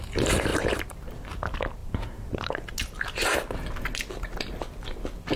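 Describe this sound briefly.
Close-miked eating: slurps of noodle soup sipped from a bowl, a few of them long and loud, among continuous wet chewing and crunching bites of crisp fried pastry.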